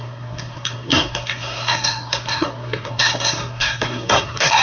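Knives and forks clicking and scraping against plates during a meal: scattered short taps, the loudest about a second in and a cluster near the end, over a steady low hum.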